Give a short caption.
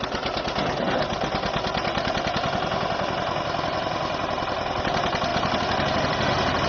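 An old diesel tractor engine running loud and steady with a fast, even firing beat.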